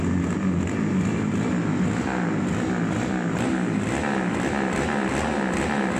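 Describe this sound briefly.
Honda Titan motorcycle's single-cylinder four-stroke engine, bored out to 70 mm (222 cc), running loud while the throttle is blipped, its pitch rising and falling over and over.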